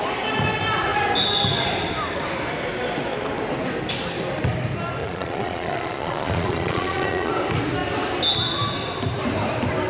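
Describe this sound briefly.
A basketball bouncing on a gym's hardwood floor during play, amid indistinct voices of players and spectators that echo in the large gym.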